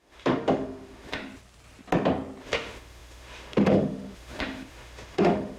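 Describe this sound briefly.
Logo sound sting.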